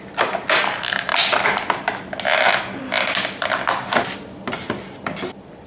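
Stiff clear plastic toy packaging crackling and clicking in irregular bursts as action figures are worked out of it, stopping about a second before the end.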